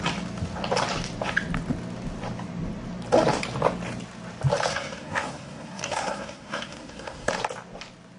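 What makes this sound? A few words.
slime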